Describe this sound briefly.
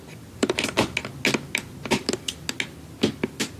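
Long acrylic fingernails tapping quickly and irregularly on a hard plastic face mask and on a thick stack of paper, close to the microphones.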